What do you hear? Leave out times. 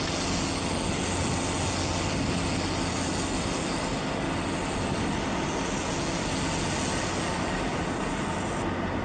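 Steady low engine rumble mixed with outdoor background noise, with no distinct events.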